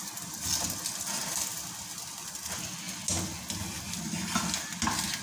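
Egg paratha faintly sizzling as it fries in a nonstick pan, with light scrapes and clicks from a plastic spatula turning it, the sharpest tap about three seconds in.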